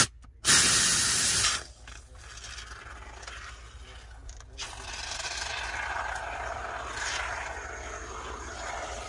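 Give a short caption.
Can of spray foam sealant being handled and dispensed into gaps in a wall.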